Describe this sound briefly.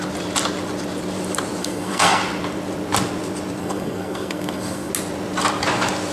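Scattered light clicks and knocks of an HP Pavilion laptop motherboard and plastic base being handled and pressed into place.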